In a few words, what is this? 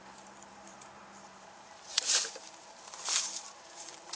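stingless bees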